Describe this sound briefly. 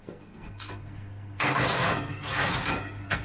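Household handling sounds.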